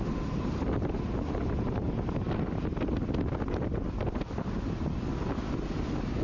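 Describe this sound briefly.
Heavy wind buffeting on a helmet-mounted action camera's microphone from a bicycle riding at about 45 to 55 km/h, a steady dense roar.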